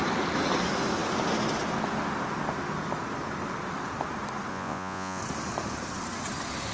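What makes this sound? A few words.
siren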